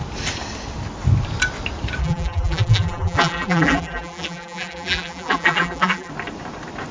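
Scattered clicks and light knocks from handling a tile cutter and a large thin porcelain tile while working to snap it. There are a few low thuds a second or two in, and the sharpest clicks fall in the middle and a little past it.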